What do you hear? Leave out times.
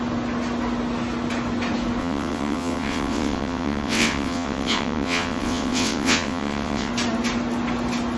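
Steady low electrical hum over even room hiss.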